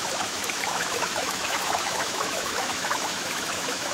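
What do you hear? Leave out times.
Steady bubbling and trickling of aquarium water, with small irregular pops throughout.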